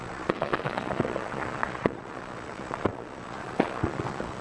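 Fireworks and firecrackers going off: an irregular run of many small pops and bangs, with a few sharper bangs about two, three and nearly four seconds in.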